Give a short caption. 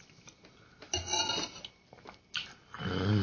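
A man eating soup from a spoon.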